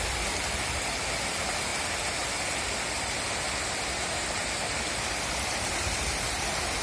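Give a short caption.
Steady rush of water from a small mountain waterfall, a stream dropping about 6 m down a rock face, and the shallow river at its foot.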